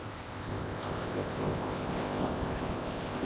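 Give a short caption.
Sea waves breaking against coastal rocks.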